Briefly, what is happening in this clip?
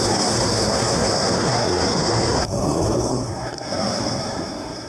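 Water pouring over the three-stepped horseshoe Pulteney Weir on the River Avon and churning into white water below it: a steady rush of falling water.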